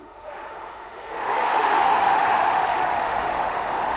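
Steady rushing noise that swells in about one and a half seconds in and then holds.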